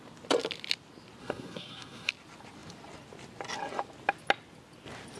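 A ripe pomegranate being pulled apart by hand: scattered sharp cracks and snaps as the scored rind splits, with a loud cluster about half a second in and more around two and four seconds in.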